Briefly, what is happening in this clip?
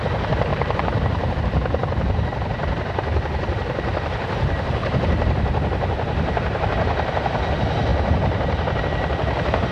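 Boeing CH-47 Chinook tandem-rotor helicopter hovering low and lifting off, its twin rotors beating steadily over the whine of the turbines.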